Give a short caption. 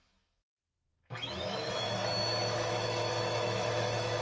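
Cordless stick vacuum cleaner's motor winding down with a falling whine and stopping.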